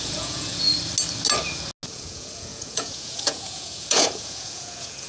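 Sliced onions frying in hot oil in a metal karahi, a steady sizzle, with a slotted metal spoon scraping and knocking against the pan several times as they are stirred. The onions are at the browning stage.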